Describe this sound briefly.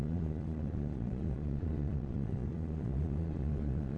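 Jet airliner cabin noise heard from a window seat over the wing: the engines run with a steady, unchanging rumble as the aircraft rolls slowly on the ground.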